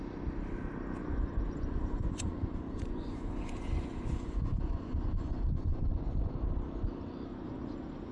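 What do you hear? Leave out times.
Wind buffeting the microphone in uneven gusts, with a steady low hum underneath and a few light clicks.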